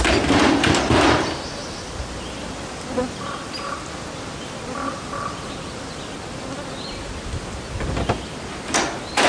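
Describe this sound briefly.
Footsteps, knocks and rattles on a sheet-metal cabin roof and an aluminium extension ladder as a person climbs onto the roof and later steps back onto the ladder.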